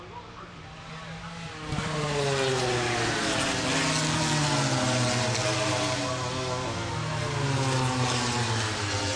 british motorcycle grand prix 2019 ... moto grand prix ... free practice one ... some commentary ... lavalier mics clipped to bag ... background noise ... the disco in the entertainment zone ...
East Midlands, England, UK, 23 August